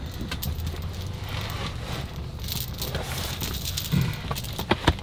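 Child climbing onto a booster seat in a car's back seat: rustling and light knocks of clothing and seat, with two sharp clicks near the end, over a low steady cabin hum.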